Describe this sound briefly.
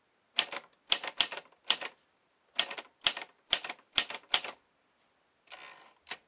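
Typewriter typing a short line onto paper: sharp single key strikes of the typebars against the platen, in uneven bursts of a few letters at a time.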